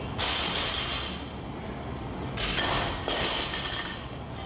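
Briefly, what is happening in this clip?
Barbells loaded with rubber bumper plates clanking and rattling as they are lifted, dropped and set down on the gym floor, several times over a steady background of gym noise.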